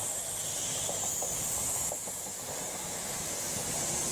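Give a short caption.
High Speed Train led by Class 43 power car 43321, its MTU V16 diesel droning louder as it approaches and passes.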